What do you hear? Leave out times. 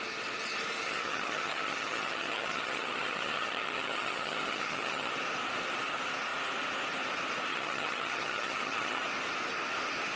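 Motorcycle at highway speed, accelerating: dense wind rush over the microphone with the engine note underneath, its pitch slowly rising.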